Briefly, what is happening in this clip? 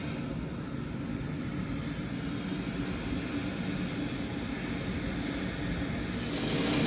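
Boeing 777-300ER's GE90 jet engines running at ground idle, a steady hum with a whine.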